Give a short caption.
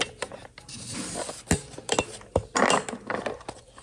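Scattered sharp knocks and clicks from hand work with tools in a workshop, about half a dozen.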